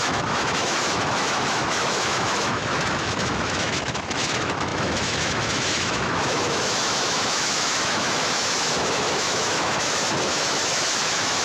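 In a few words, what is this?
wind noise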